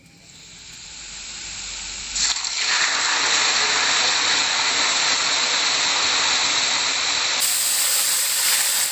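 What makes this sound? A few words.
frying fish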